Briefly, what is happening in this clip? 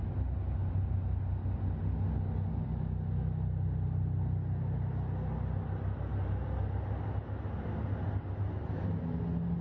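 JR Shikoku 2700 series diesel multiple unit pulling out of a station: its diesel engines run hard under load as the train gathers speed.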